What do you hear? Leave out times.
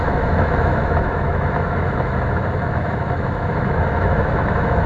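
Polaris Sportsman 570 ATV's single-cylinder engine running at a steady trail pace, mixed with tyre noise on a wet, muddy dirt trail.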